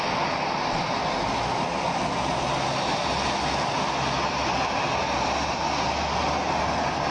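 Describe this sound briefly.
Jet engines of a taxiing Embraer E170 running at low thrust: a steady rush with a whine that rises slightly in pitch.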